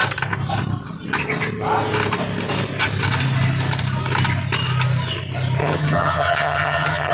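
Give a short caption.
Hands pressing and handling the padded liner inside a plastic motorcycle helmet, with scattered clicks and rustles.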